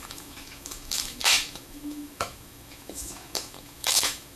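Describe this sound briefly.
Cooked lobster shell cracking and tearing as it is pulled apart by hand.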